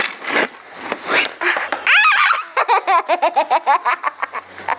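A young child laughing close to the microphone: a high squeal that rises and falls, then a fast run of short, rhythmic laughs.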